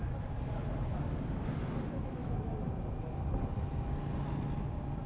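Street traffic on a busy market road: motorcycles and cars running past with a steady low engine rumble. A thin, steady whine runs through most of it.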